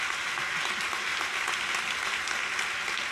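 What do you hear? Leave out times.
Audience applause: many hands clapping in a dense, steady patter, with a few sharper individual claps standing out.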